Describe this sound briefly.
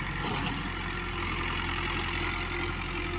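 Hindustan 60 tractor's diesel engine running steadily with a baler hitched behind it, with a few short knocks now and then.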